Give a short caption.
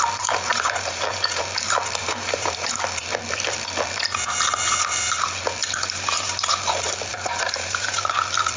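Close-miked chewing of chocolate biscuits: continuous crisp crunching with wet mouth clicks.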